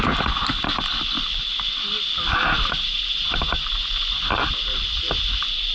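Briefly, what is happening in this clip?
Night outdoor sound: a steady high-pitched insect chorus, with scattered sharp clicks and rustles as a large bullfrog is handled.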